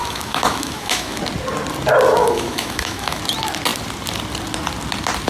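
Boiled pork pieces grilling over charcoal, with irregular sharp crackles and pops from the coals and dripping fat. A brief louder noise comes about two seconds in.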